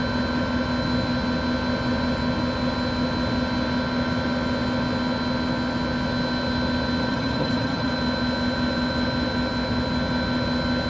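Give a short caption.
Helicopter engine and rotor heard from inside the cabin: a steady whine made of several constant pitches over an even rush.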